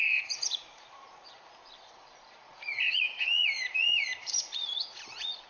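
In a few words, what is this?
songbird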